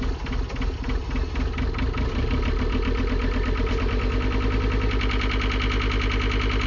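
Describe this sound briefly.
A John Deere 326D skid steer's diesel engine being cranked over by the starter for a long stretch, pulsing unevenly, on its first start attempts after a crankshaft repair.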